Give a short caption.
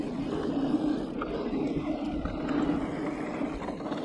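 Riding noise of a Giant Reign E+ e-mountain bike on a dirt trail: tyres rolling over packed dirt, with bumps and rattles from the bike and a steady rumble of wind on the microphone.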